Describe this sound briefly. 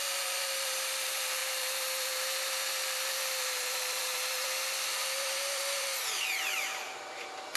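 Woodshop power tools running in turn: a sliding miter saw, a table-mounted router and a Festool dust extractor.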